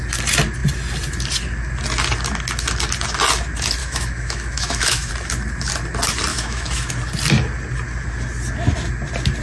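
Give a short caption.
A trading card and a clear plastic penny sleeve being handled: light, scattered crinkles, clicks and scrapes of plastic and card stock as the card is slid into the sleeve.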